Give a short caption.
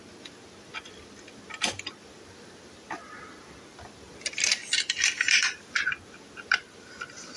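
Light, scattered clicks and small knocks of hard plastic toy train wagons being handled and set down on a tabletop.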